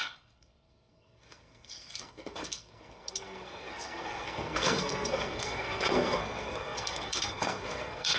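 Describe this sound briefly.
Hand hammer striking a hot steel bar on the anvil, drawing out a blank for blacksmith's tongs: sharp blows with the anvil ringing.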